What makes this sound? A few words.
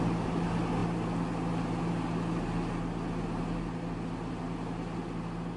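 heavy machinery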